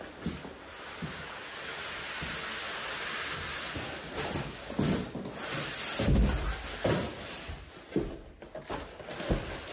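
Large cardboard box packaging rubbing and sliding as its panels and insert are lifted out, followed by several dull thumps of cardboard, the loudest about six seconds in.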